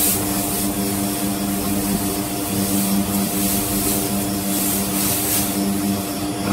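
A steady low hum with soft hissing swells rising and falling over it a few times.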